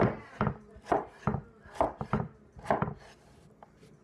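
An S7 Camp Bowie knife, 8-inch blade a quarter inch thick, chopping red potatoes on a wooden cutting board. About nine sharp chops come two or three a second, each one the blade cutting through potato and striking the board. They stop shortly before the end.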